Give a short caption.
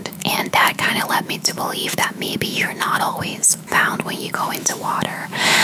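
A woman whispering close to the microphone, talking on with only brief pauses.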